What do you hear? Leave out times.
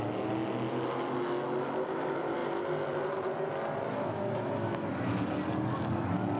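A pack of modified race cars' engines running at racing speed, several at once, their pitch rising and falling in long sweeps as the cars accelerate and lift around the oval and pass by.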